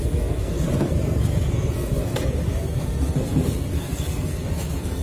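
Steady rumble of road traffic, motorbikes and cars going by, with a few light clicks over it.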